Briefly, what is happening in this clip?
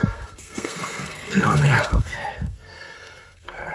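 A man mumbling under his breath in short, half-voiced bits, with a few small sharp clicks and knocks from plastic toilet-tank parts being handled as the refill hose is fitted to the fill valve.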